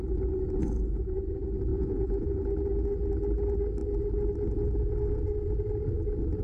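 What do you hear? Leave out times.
Continuous wind and road rumble on a bike-mounted camera riding along a highway shoulder.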